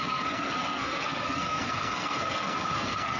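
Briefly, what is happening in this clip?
Heavy machinery running steadily, a constant high whine over a broad, even rumbling noise.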